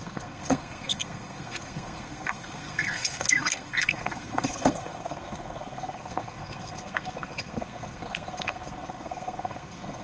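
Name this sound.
outdoor ambience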